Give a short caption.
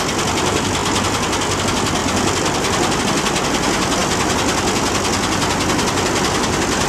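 Combine harvester with a sunflower header running while harvesting sunflowers: its engine and threshing machinery give a loud, steady, rapid mechanical clatter.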